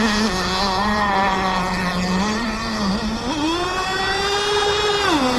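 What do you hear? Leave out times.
Kyosho GT32 marine two-stroke nitro engine of an RC boat running on the water.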